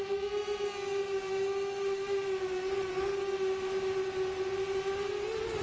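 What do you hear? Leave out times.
Mini quadcopter's motors and propellers whining at a steady pitch, heard from the airframe itself.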